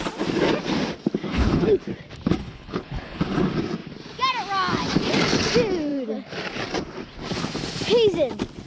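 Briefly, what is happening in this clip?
Snowboard sliding and scraping over snow, with rough wind and rushing noise on the camera microphone and scattered scrapes and knocks.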